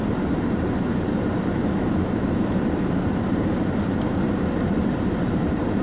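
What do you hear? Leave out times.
Strong blizzard wind blowing across the microphone, a steady rushing noise.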